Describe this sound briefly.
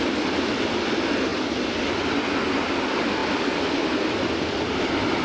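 Freight train of high-sided open wagons rolling past close by.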